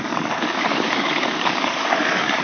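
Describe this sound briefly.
Steady scraping crunch of travel over a packed, icy snow road while being towed by a running husky, with small crackles and clicks throughout.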